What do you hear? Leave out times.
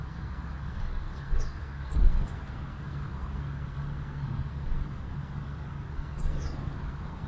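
Small garden songbirds giving short, high chirps a few times over a steady low background hum, with a few brief low thumps.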